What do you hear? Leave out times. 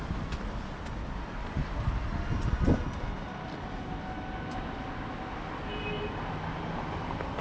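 City street traffic noise: a steady wash of cars passing on a multi-lane road.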